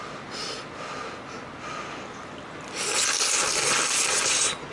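A person slurping Nagasaki champon noodles and broth from a small bowl: one loud slurp lasting under two seconds, starting about three seconds in, after softer handling sounds.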